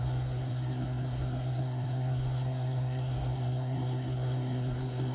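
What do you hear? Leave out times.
Oliver 1800 farm tractor's six-cylinder engine running hard under full load while pulling a weight-transfer sled.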